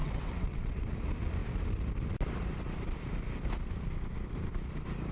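Wind rushing hard over the microphone of a riding motorcycle, with the Bajaj Dominar 400's single-cylinder engine running steadily beneath it at cruising speed. The sound cuts out for an instant about halfway through.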